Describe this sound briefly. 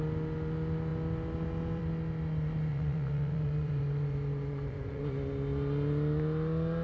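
Motorcycle engine under way, its pitch climbing and falling over and over as the rider accelerates and slows, with sudden steps in pitch at gear changes, over a steady rush of wind noise.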